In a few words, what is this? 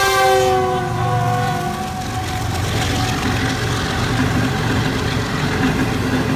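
passenger train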